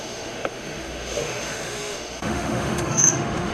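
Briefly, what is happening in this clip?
Benchtop disc sander running with a low steady hum while a hardwood strip is held against the disc.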